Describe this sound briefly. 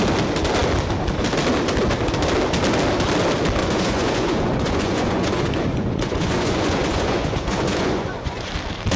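Aerial fireworks barrage: shell bursts and crackle following one another so fast that they run together, very loud, with a brief lull late on.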